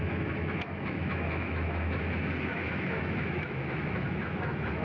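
Single motorcycle engine, freshly fitted with a 28 mm Koso carburetor, running steadily during a test of the new carburetor's fuel mixture.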